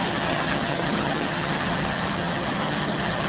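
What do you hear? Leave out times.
Waterfall rushing steadily: a constant, even noise of white water pouring over rocks.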